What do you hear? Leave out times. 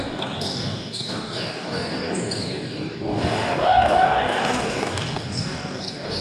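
Indoor basketball game in a gymnasium: sneakers squeak in short high chirps on the hardwood court, the ball bounces, and players call out, all echoing in the hall.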